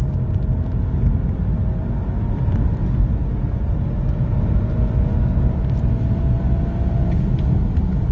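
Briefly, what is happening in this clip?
BMW 325i's 2.5-litre straight-six accelerating at full throttle, heard from inside the cabin. The engine note rises through the revs and drops back at each upshift, over heavy road and wind rumble.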